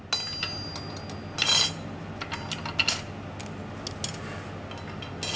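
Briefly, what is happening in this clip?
Steel and friction clutch discs of an A6MF1 six-speed automatic transmission clinking as they are laid one by one into the clutch drum: a string of light metallic clicks and clinks.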